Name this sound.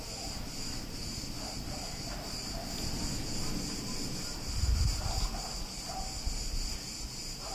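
insects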